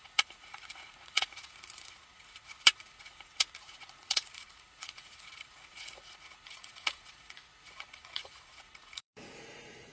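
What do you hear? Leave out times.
Irregular sharp metallic clicks and clinks from a springform cake pan being handled and turned.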